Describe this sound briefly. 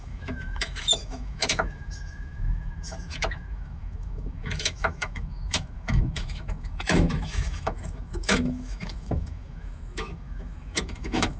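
Irregular sharp clicks and knocks with faint scraping as the old outer window frame strip is worked loose and pulled off the door glass of a Fiat 126 BIS. There are about half a dozen loud clicks among many small ones.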